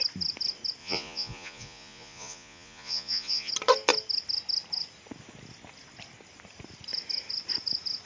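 An insect chirping in trains of quick, even high-pitched pulses, about six a second, three times with pauses between. About three and a half seconds in, a metal spoon clinks against the aluminium pot a couple of times.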